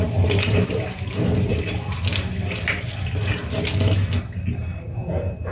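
Water running from a tap as a tongue cleaner is rinsed under it, the flow stopping about four seconds in.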